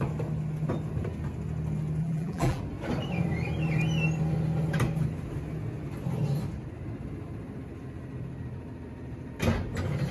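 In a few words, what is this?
garbage truck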